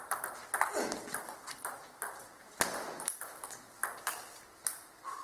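Table tennis rally: the ball clicks sharply off the paddles and the table in quick, irregular succession, each click echoing briefly in a sports hall.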